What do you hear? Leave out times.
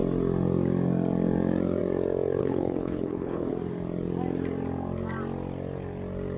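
Motor vehicle engine running close by.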